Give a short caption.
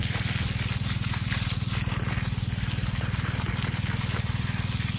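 Steady stream of water from a garden hose pouring onto wet soil and dry grape leaves, a continuous splashing trickle.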